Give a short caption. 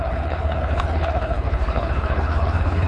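Kawasaki Z250's parallel-twin engine running with a steady low drone as the motorcycle rolls slowly through town traffic, heard from the rider's seat.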